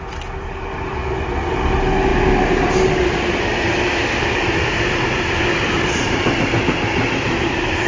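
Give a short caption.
Freight train of covered hopper wagons, a dolime train, passing close by. Its wheels rumble on the rails with a squealing ring.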